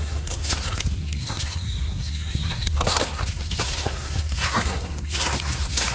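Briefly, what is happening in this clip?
Wet mud and shallow water sloshing and squelching in irregular splashes while snails are searched for and picked out by hand, over a steady low rumble.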